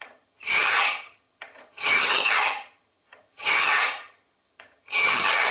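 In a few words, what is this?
file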